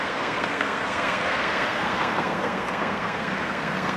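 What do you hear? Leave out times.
Traffic on a wet city street.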